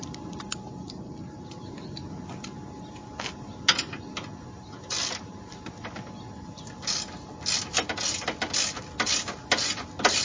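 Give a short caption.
Hand ratchet wrench clicking in quick runs of strokes as bolts are backed out during front bumper removal.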